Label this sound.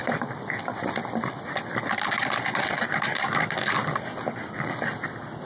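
dog with frisbee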